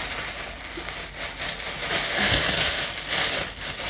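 Plastic food packaging crinkling and rustling as meat packs are handled, louder in the second half.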